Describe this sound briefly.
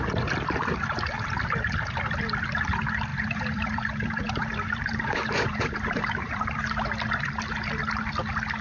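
Water trickling steadily, over a low steady hum, broken by a few sharp knocks.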